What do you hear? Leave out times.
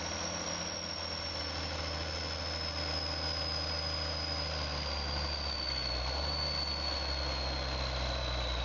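Truck engine on a test stand running after its first start in years, a steady low drone.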